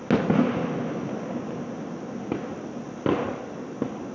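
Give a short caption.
Aerial fireworks shells bursting: about ten sharp bangs at irregular intervals.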